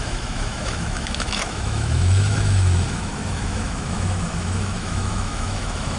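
Low engine rumble of a car moving slowly close by, swelling louder about one and a half to two and a half seconds in, with a few faint clicks about a second in.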